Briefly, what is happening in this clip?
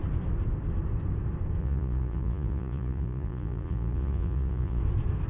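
Steady low rumble of road noise from a moving car, heard from inside the cabin while driving.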